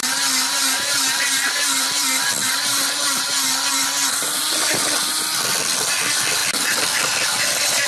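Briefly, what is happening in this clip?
Angle grinder fitted with a sanding disc, running as it sands a wooden rod; its motor pitch wavers up and down as it is pressed on and eased off.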